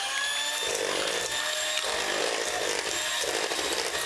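Handheld electric mixer running at a steady pitch, its beaters working through cake batter in a stainless steel bowl.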